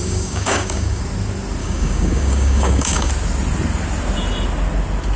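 Plastic blister-card toy packs being handled and set into a cardboard box: three short crackles or knocks, about a second in, midway and near the end, over a low steady rumble.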